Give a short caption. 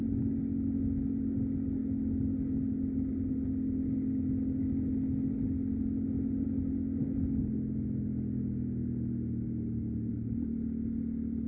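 Yamaha Ténéré 700's parallel-twin engine on its stock exhaust, running under way.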